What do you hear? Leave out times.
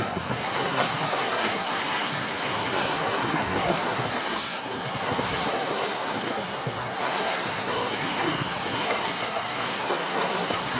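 Sea surf washing and breaking over rocks, a steady rush of water with slight swells.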